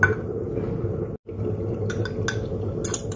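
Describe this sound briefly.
A wooden pestle knocks a few times in a ceramic mortar. After a brief break, a metal fork clinks and scrapes quickly against the ceramic bowl as the contents are mixed, over a steady low hum.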